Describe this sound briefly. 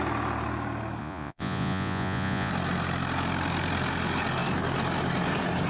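Diesel farm tractors hauling heavily loaded sugarcane trolleys past on a road, engines running steadily under load.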